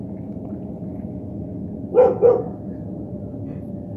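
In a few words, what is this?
dog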